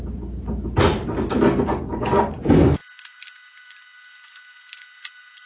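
Handling noise from a thin aluminium aircraft skin being shifted and pressed over its ribs, with metallic clicks and rattles from Clecos and Cleco pliers. The loudest knocks come about two and a half seconds in, then the sound drops to faint scattered ticks.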